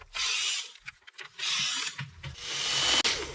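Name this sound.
cordless drill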